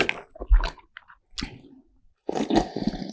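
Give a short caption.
Noisy eating close to the microphone: a person slurping thick beef noodles and chewing.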